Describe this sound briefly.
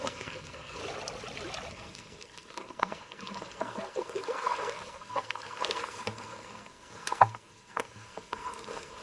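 Water sloshing and splashing in irregular bursts as a person wades through a shallow canal.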